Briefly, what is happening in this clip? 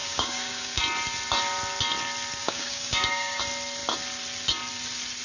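Chicken and tofu pieces sizzling in oil in a stainless steel pan while being stir-fried with a metal spoon.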